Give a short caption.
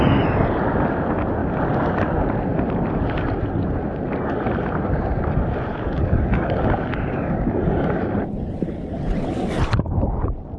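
Water rushing and splashing along a kayak's hull as it is paddled out through small waves, with wind buffeting the microphone and scattered sharp knocks.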